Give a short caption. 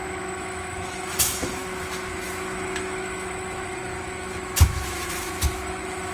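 EPS foam block cutting machine running with a steady mechanical hum of several held tones.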